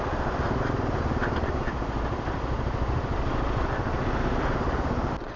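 Motorcycle engine running while riding, under a loud steady rushing noise that drops away sharply about five seconds in.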